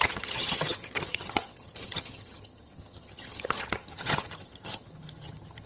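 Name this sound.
snack packet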